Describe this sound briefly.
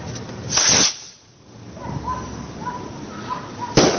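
Two firework detonations.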